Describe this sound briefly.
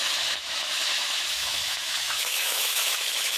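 Small whole pond fish sizzling in hot mustard oil in a steel wok, with a few clicks of a metal spatula against the pan as the fried fish are lifted.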